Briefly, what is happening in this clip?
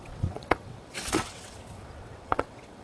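Water poured from a plastic bucket onto freshly sawn cherry slabs, splashing in about four short separate pours, with a few light knocks in between.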